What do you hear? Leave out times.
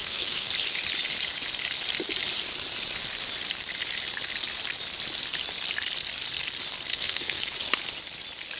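Pointed gourds sizzling steadily as they fry in hot oil in a steel wok.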